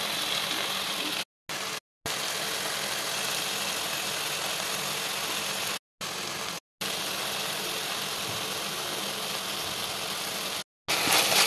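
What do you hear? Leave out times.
Vegetables frying in hot oil in a wok.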